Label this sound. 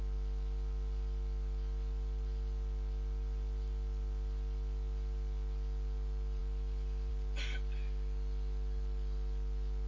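mains hum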